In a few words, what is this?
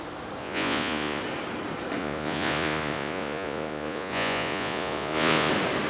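impact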